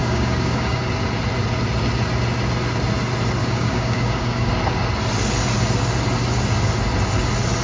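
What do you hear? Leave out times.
Cobbler's shoe finishing machine running steadily, its motor humming and a spinning buffing wheel working against a leather boot upper.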